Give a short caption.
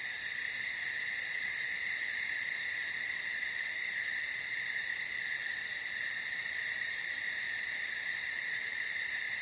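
Steady, high-pitched night-time chorus of calling animals, a dense wall of calls with no pauses or changes.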